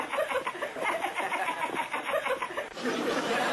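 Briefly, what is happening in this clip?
Hearty laughter in quick, regular ha-ha pulses.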